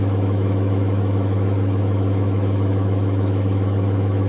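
Steady low electrical hum with a stack of even overtones and a constant hiss underneath, unchanging throughout.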